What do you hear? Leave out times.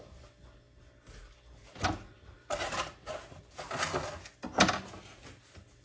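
Kitchen prep sounds of a knife and raw chicken on a cutting board: irregular knocks and scrapes.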